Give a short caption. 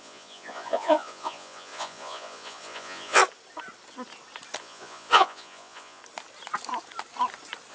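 Domestic hens clucking.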